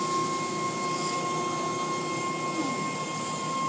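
Automatic car wash machinery running, heard from inside the car: a steady whir of motors and spraying water with a thin, steady high whine. A lower hum drops in pitch and stops about three seconds in.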